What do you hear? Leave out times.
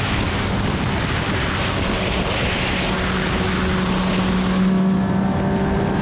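Yamaha MT-09 three-cylinder engine pulling steadily at high speed, around 200 km/h, under a heavy rush of wind on the microphone. The engine note holds nearly level, rising and falling slightly in pitch as the speed changes.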